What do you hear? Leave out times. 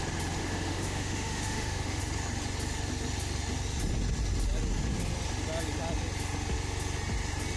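Motorcycle running as it is ridden slowly over a rough gravel and broken-concrete lane.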